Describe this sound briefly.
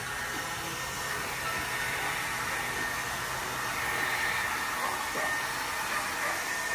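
Small handheld hair dryer running steadily, blowing onto a plastic fender flare: a constant rush of air with a thin, steady high whine.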